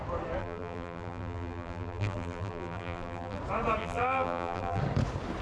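A football struck hard on artificial turf, one sharp thud near the end, after a player's shouted call about three and a half seconds in, over a steady low hum.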